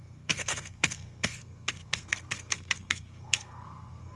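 About a dozen quick, sharp clicks or taps in an uneven run, roughly three or four a second, stopping about three and a half seconds in.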